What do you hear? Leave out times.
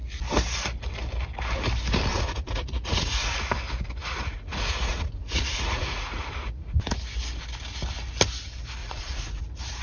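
Sheets of a thick paper memo pad being riffled and fanned through by hand.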